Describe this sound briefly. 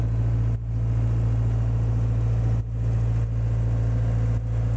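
Bobcat skid-steer loader's engine running steadily, heard loud from inside the cab while the machine works.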